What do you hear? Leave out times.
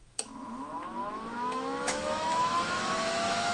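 Titanium Unlimited 200 welder being switched on.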